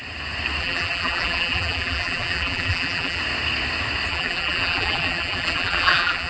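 Steady hiss of background room noise with a low hum underneath.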